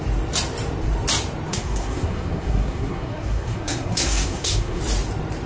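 Cake-decorating scraper and tools handled against the cake turntable and worktop: about ten short, sharp scraping and clattering sounds, the loudest about a second in and near the end, over a steady low background rumble.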